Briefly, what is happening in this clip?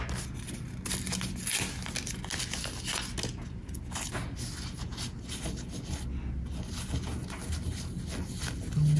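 Handling noise from small packaging: a plastic blister tray crinkling and clicking.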